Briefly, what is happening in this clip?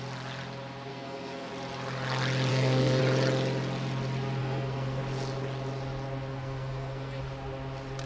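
Pitts Special S2S aerobatic biplane's piston engine and propeller at full power on the take-off run.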